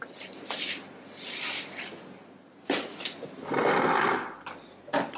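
Handling and movement noises of a person settling at a desk: a sharp knock about three seconds in, then a louder rustling scrape around four seconds, as of a chair being moved, with a few clicks near the end.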